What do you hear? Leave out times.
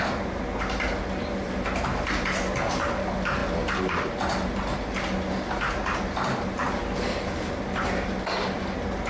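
School interior atmosphere: irregular knocks, taps and clicks over a steady low hum, with no voices standing out.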